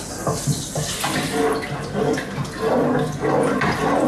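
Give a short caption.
Wooden spoon stirring water in a saucepan, the liquid sloshing in irregular swishes.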